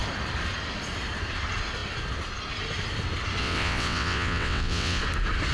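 Freight train of tank cars rolling past: steel wheels running on the rails in a steady rattling noise. About three and a half seconds in it grows louder and hissier, with a few sharp clicks.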